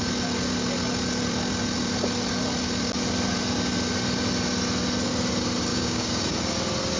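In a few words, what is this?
machine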